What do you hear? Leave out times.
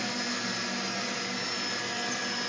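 RC flying wing's motor and propeller running, a steady buzzing whine whose pitch wavers up and down with the throttle as it lifts off.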